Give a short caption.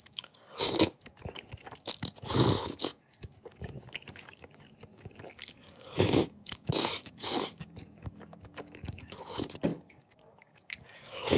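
A person eating thick jajangmyeon noodles in black bean sauce: wet chewing and noodle slurps go on throughout, with about eight sharper, louder slurps spaced irregularly.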